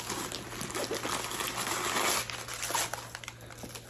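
Clear plastic wrapping on a new handbag crinkling as it is handled, in irregular crackles that are loudest a little past the middle.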